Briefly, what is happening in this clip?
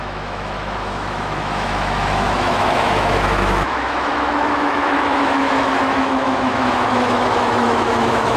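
A series of heavy diesel trucks passing one after another: engine and tyre noise swells as each approaches and fades as it goes by, with abrupt cuts between passes.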